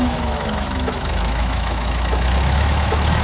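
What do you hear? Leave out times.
Vintage Ford tractor's four-cylinder engine starting abruptly.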